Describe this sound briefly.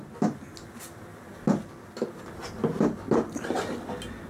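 Handling noise from a disassembled Crosman 760 pellet rifle.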